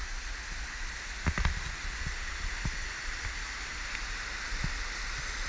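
Fast mountain river rushing over rocks as a steady hiss, with low wind rumble on the microphone. A few dull knocks, the strongest about one and a half seconds in.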